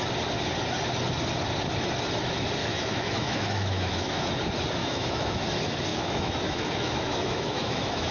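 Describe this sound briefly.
Train running along the track, a steady noise of wheels and wind heard from inside the carriage.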